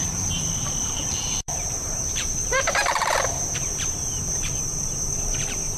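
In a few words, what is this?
crane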